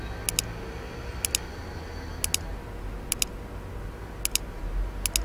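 Computer mouse button clicked six times, about once a second, each click a quick press-and-release pair, over a low steady hum.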